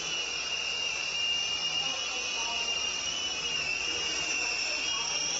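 Sky Rover Vigilante micro RC helicopter in flight: its small electric motors and rotors give a steady high-pitched whine whose pitch wavers slightly as the throttle shifts.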